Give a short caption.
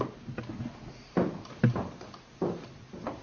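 About a dozen irregular knocks and thumps.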